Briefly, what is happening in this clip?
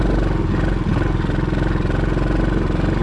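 Small ATV (quad bike) engine running while being ridden, heard from the rider's seat.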